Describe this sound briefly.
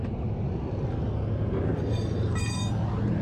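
Truck engine running steadily at a low idle.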